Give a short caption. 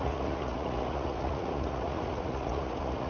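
Shallow stream rushing steadily, water spilling over a small stone weir and running over stones.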